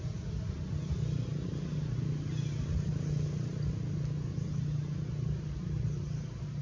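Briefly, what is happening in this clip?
A steady low motor hum, with a few short high chirps over it.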